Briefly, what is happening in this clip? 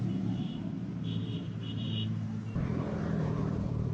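Car driving up close and pulling over at the roadside: a steady, loud low engine and road rumble.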